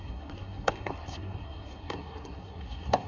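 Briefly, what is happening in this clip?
Tennis rally on a hard court.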